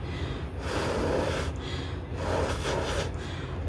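A person blowing long breaths through pursed lips onto a strip false eyelash to make the freshly applied lash glue tacky faster. A few soft rushes of air.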